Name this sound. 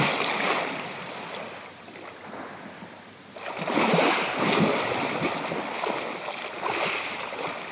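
waves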